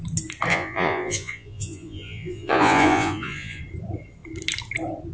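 Thick mushroom soup served into a stainless steel bowl: a few light metal clicks, then a soft splash about two and a half seconds in that fades over a second, with small clicks near the end.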